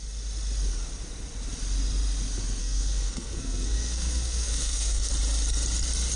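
Trail motorcycle ridden along a muddy track, wind rumbling on the camera microphone with the engine under it. From about three and a half seconds in, a hissing splash of water as the wheels run through a deep puddle.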